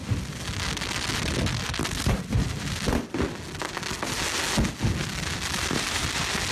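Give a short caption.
Fireworks going off: a rapid, irregular string of sharp bangs over a continuous dense crackling hiss.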